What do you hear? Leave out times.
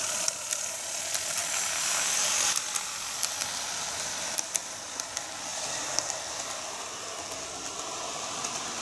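N gauge model train (Greenmax Kintetsu 12410 series) running on TOMIX superelevated curved track.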